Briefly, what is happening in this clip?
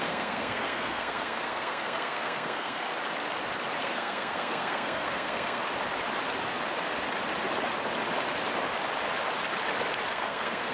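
Shallow stream water rushing and splashing over rocks: a steady noise of running water.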